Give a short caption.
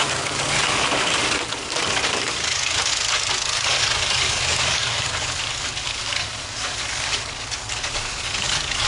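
Tractor-mounted brush mulcher shredding shrubs and branches: continuous crackling and splintering of wood over the steady hum of the tractor's engine.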